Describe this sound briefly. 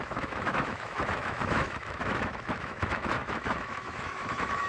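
Passenger train passing at speed: a loud, steady rush of wheel and wind noise with rapid clattering over the rails.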